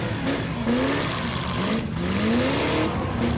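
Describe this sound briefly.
Full-size demolition derby cars' engines revving hard again and again, the pitch climbing on each rev, as their drive wheels spin in thick tire smoke while pushing against other cars.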